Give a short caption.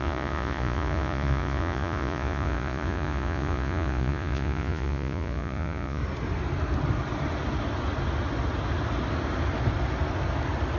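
Steady low rumble of a car heard from inside its cabin, the engine running, with rain on the windshield and body.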